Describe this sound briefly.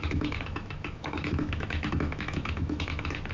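Continuous fast typing on a Royal Kludge RK100 mechanical keyboard fitted with KTT Kang White linear switches and double-shot PBT keycaps, the large keys such as the space bar and backspace tape-modded: a dense run of key clacks with a few short pauses.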